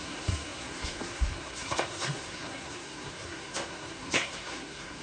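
Cabbage in meat sauce simmering under a glass lid in a frying pan: a steady bubbling hiss with scattered small sharp pops and a few soft low knocks.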